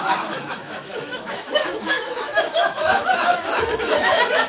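Comedy club audience laughing after a punchline. The laughter dips about a second in, then swells again with scattered laughs.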